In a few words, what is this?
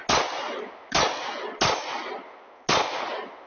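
pistol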